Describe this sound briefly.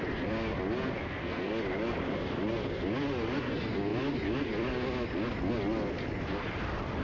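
Honda CR250R two-stroke single-cylinder motocross engine revving up and down under load in sand, its pitch rising and falling quickly over and over, with a noisy rush of wind behind it.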